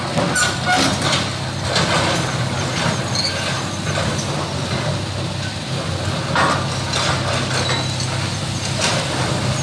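Kubota KX161-3 mini excavator's diesel engine running steadily, with scattered clanks and knocks of broken concrete rubble as the bucket works. The loudest knock comes about two-thirds of the way through.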